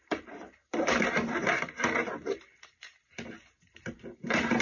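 A boy's voice making indistinct vocal sounds in several short bursts, with the loudest one near the end.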